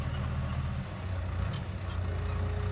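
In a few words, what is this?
bulldozer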